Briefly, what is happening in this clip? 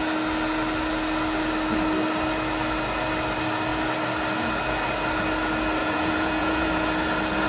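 Trim-router spindle of a hobby CNC router running at high speed while a quarter-inch upcut end mill mills a 6061 aluminum plate in shallow passes: a steady high whine over cutting noise.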